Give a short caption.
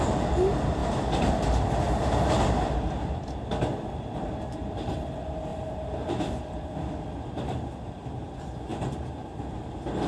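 Electric train running over a river bridge, heard from inside the car: a loud steady rumble with a few sharp rail clicks.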